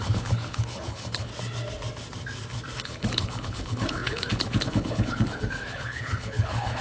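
Red colour pencil rubbing and scratching on paper in quick, repeated colouring strokes, faint throughout.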